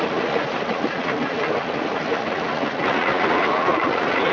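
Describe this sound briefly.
Motorboat engine running steadily, heard from inside the boat's cabin.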